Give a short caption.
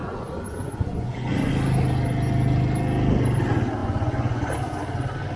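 Motorcycle engine running while riding along a street, with road and wind noise.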